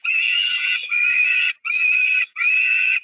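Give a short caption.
Peregrine falcon chicks begging for food.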